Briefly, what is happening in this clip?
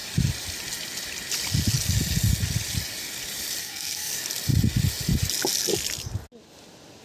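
Water running from an outdoor tap and splashing onto a child's hands and foot as she washes.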